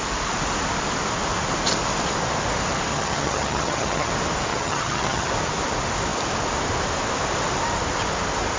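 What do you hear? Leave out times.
Waterfall rushing.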